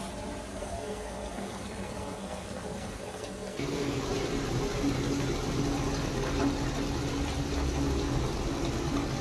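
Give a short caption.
Tap water pouring steadily into a plastic bucket as it fills.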